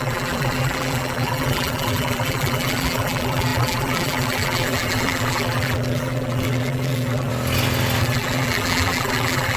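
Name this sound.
truck engine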